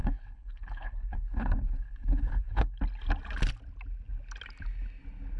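Sea water splashing and sloshing around a freediver swimming out at the surface, close to a speargun-mounted camera that keeps breaking the waterline, with irregular splashes over a steady low rumble.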